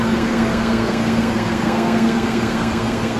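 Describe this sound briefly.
R160 subway train standing at the platform with its air-conditioning and electrical equipment running: a steady hum over a fan-like rushing.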